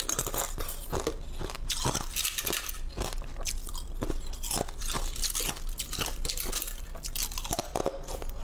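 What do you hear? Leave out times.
Teeth biting and crunching thin pieces of clear balloon ice, a fast run of sharp cracks and crackles.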